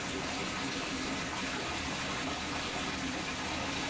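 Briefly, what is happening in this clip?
A steady, even rushing noise that does not change or break.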